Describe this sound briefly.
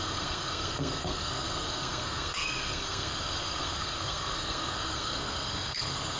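Metal spoon stirring in a stainless steel pot of warming milk and cream, knocking against the pot now and then: a scattered handful of clinks over a steady faint hiss.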